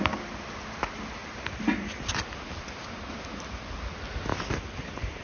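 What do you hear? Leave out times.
Wood fire burning in a tent stove.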